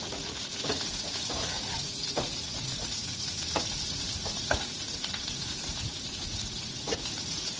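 Chopped onions sizzling in hot oil in a frying pan, frying toward light golden brown. A spatula scrapes and knocks against the pan about once a second as they are stirred, over a steady hiss.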